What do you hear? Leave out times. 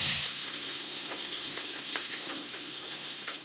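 Chopped onions frying in hot mustard oil in a steel pan.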